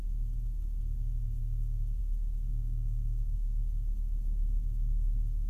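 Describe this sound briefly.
Chevy SS's 6.2-litre V8 idling, a steady low hum heard from inside the cabin.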